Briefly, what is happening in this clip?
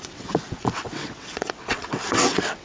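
Paperback manga volumes being handled on a bookshelf: irregular rustling, sliding and sharp knocks in short clusters as books are pulled and pushed against each other, with quiet gaps between.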